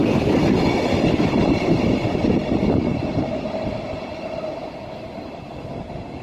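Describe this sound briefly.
Bombardier metro train pulling out of the station.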